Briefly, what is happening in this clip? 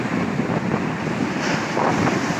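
Rough sea surf breaking and washing over rocks and shingle, with wind buffeting the microphone in brief gusts.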